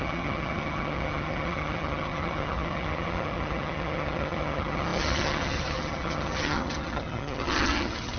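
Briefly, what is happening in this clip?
Diesel engine of a compact earthmoving machine running steadily at work, its pitch dipping and shifting a little now and then.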